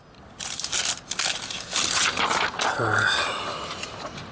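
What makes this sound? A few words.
knife cutting paper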